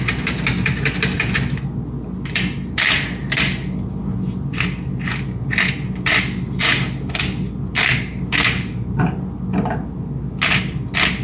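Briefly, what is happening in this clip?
Pepper grinder being twisted.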